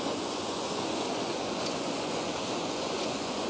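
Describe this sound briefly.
Brook water cascading over rock ledges in small waterfalls: a steady rush of white water.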